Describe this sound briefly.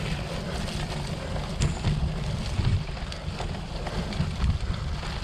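Wind buffeting the camera's microphone as a cyclocross bike is ridden through mud, over the steady rumble of the tyres and bike on the soft ground, with an occasional knock.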